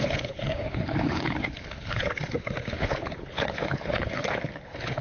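Turbulent water and bubbles churning around an underwater camera in shallow surge, heard as a low rumble with a dense, irregular crackle of clicks.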